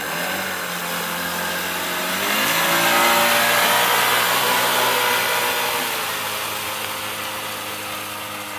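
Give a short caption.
Mercury 25XD two-stroke outboard motor running under way on a small jon boat.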